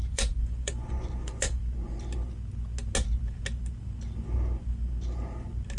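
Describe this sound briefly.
Lock pick and tension wrench working the pins of a pin-tumbler challenge lock: a string of sharp, irregular small metal clicks and scrapes as pins are set.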